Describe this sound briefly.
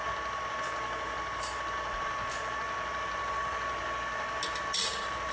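Electric mixer running steadily, beating a batch of chocolate icing, with a constant motor whine. A few sharp clicks.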